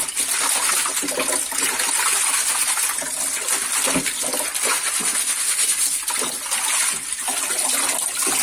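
An open tap running a thin stream into a sink, with the wet rubbing and sloshing of a mesh bag of lambari being scrubbed under the water to strip off their scales.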